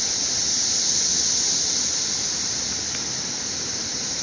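Steady high-pitched hiss of outdoor ambience at a wooded creek, swelling slightly about a second in and easing again.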